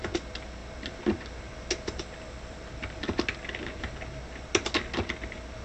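Keys on a computer keyboard pressed one at a time, in short irregular clusters of clicks as digits are typed in at a command line, over a faint steady hum.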